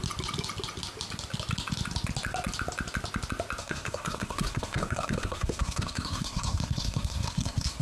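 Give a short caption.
Close-miked ASMR trigger sounds.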